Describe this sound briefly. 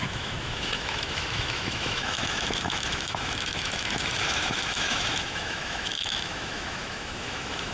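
Waves washing and breaking against jetty rocks, with wind on the microphone. Small clicks and taps of fishing tackle are scattered over it as a hooked fish and its plug are handled.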